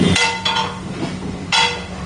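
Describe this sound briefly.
Stainless steel pots, lids and utensils clanking and clinking in a working kitchen, several sharp metallic knocks with a ringing tail.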